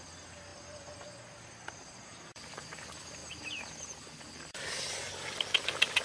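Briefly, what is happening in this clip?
Insects chirping steadily, with scattered clicks and knocks.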